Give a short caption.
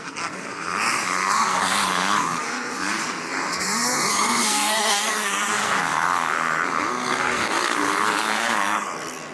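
A Yamaha YZ250F's four-stroke single-cylinder motocross engine revving hard and backing off again and again while the bike is ridden on the track. Its pitch climbs and drops with each throttle opening and gear change.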